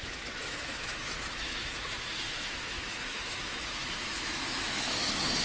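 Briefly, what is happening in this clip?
Heavy rain falling on an asphalt road, a steady even hiss.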